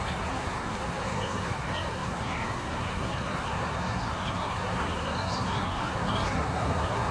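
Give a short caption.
Shallow stream water running over rocks, a steady rippling flow.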